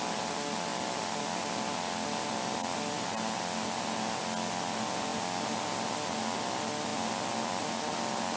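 Light aircraft engine and propeller droning steadily, heard from inside the cockpit as a held hum under a constant hiss.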